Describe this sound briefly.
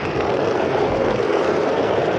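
Fireworks finale: a dense, unbroken barrage of bangs and crackling.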